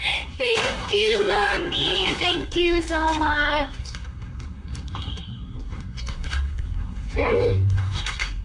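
A young girl squeals with delight, then holds a long, sung-out note that steps down in pitch for about three seconds. After that come quieter clicks and crinkles of a clear plastic biscuit tray being handled, with one short vocal sound about seven seconds in.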